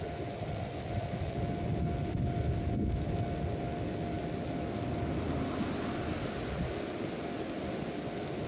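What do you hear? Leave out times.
Ikoma Cable funicular car approaching along its track: a steady hum over a low rumble.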